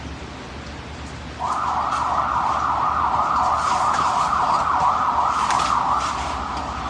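Emergency-vehicle siren from outside, starting suddenly a moment in with a fast up-and-down wail that eases near the end. Faint paper-handling clicks sit under it.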